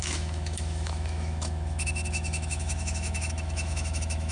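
Steady electric motor hum; about two seconds in, a higher whine with a fast, fine buzz joins it, typical of a heat gun being run to warm permanent marker on an aluminium scope rail.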